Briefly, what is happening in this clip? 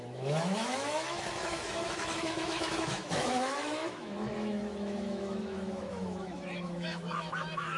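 Lamborghini Gallardo's V10 revving up and down again and again as the car spins donuts.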